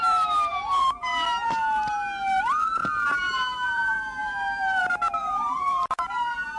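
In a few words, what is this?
siren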